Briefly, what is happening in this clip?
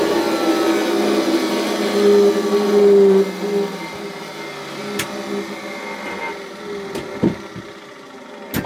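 Summit upright vacuum cleaner's motor running at full speed with a steady whine.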